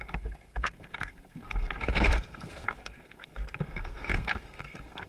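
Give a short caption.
Underwater sound through a GoPro's waterproof housing on a chum pot: irregular clicks and knocks over a low rumble of moving water.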